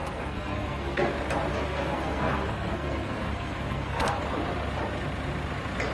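Steady low engine hum of site machinery, with a few sharp metallic clicks from the sheet pile threader's steel vise being handled. The loudest click comes a little past three and a half seconds in.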